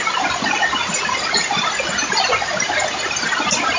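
Steady rain falling, an even patter of countless drops, with a few sharper drip ticks about three and a half seconds in.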